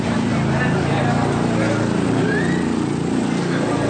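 People talking close by, over a low, steady hum.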